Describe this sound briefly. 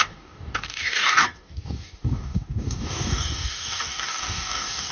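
Irregular scraping strokes of a hand tool working mortar against a granite stone wall.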